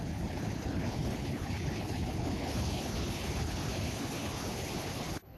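Steady noise of strong wind and breaking sea waves after a gale, with a heavy low rumble of wind on the microphone. It cuts off suddenly near the end.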